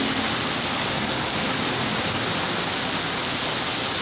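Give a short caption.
Heavy rain pouring onto pavement and a flooded street, a steady hiss.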